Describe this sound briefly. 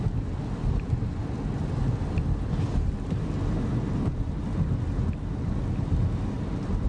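Steady low road and wind rumble inside the cabin of a 2014 GMC Terrain driving at highway speed on a wet road.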